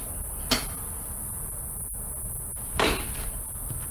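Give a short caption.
Baseball bat hitting balls off a batting tee.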